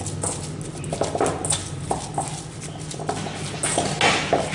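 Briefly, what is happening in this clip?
Ground pork being mixed by hand with chopped herbs in a bowl.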